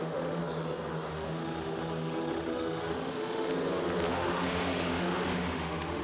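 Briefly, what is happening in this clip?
A pack of four speedway motorcycles racing, their 500 cc single-cylinder methanol engines revving up and down in pitch as they go through the bends and straights.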